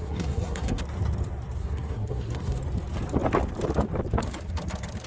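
Pickup truck rolling slowly along a snow-packed road: low engine rumble and tyre noise, with wind on the microphone.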